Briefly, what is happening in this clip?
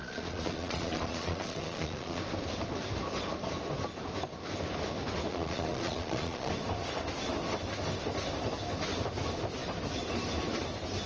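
Narrow-gauge steam train 762.209 running, with a steady rapid clatter of wheels on the rails.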